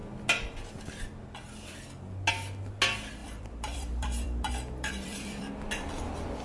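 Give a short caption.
Metal spatula scraping and clanking against a large wok as fried rice is stirred and spread out over a low flame.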